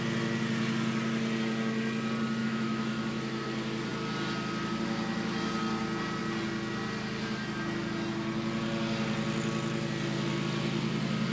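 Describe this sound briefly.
Stand-on commercial mower running steadily as it mows an overgrown lawn: a constant engine hum with the rushing noise of the spinning blades.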